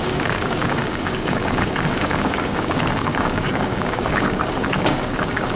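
Pot of spicy jjamppong broth bubbling at a boil, a steady crackling hiss of small pops, with a few louder clicks about four to five seconds in as a spatula stirs it.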